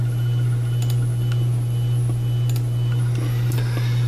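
Steady low hum of a running desktop computer, with a few faint clicks of a mouse button as a dialog box is closed.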